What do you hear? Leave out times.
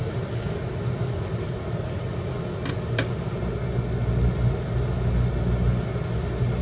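Broccoli, bacon and onion cooking in a stainless pan while a spatula stirs them, knocking and scraping against the pan.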